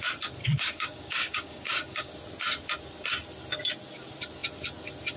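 Hand ratchet and socket clicking and clinking irregularly, a few sharp metal clicks a second, as the ratchet is worked back and forth on wheel hub bolts.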